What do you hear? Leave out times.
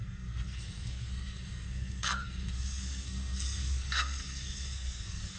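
Teriyaki-marinated steak pieces tipped into a hot oiled nonstick frying pan, frying and sizzling, with a spoon stirring and clicking against the pan.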